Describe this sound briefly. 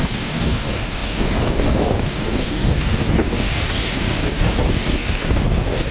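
Waterfall rushing steadily, with wind buffeting the microphone.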